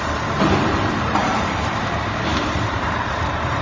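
Label slitting machine with rotary die-cutting stations running steadily: a constant mechanical hum of motors and turning rollers, with a brief louder rise about half a second in.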